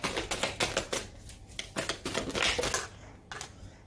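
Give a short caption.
A deck of tarot cards being shuffled by hand.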